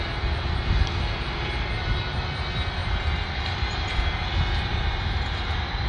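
Steady low rumbling noise with a fainter hiss above it, uneven and gusty, with no distinct events.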